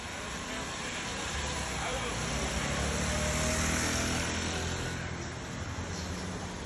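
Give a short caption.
A motorbike passing along a city street over steady traffic noise.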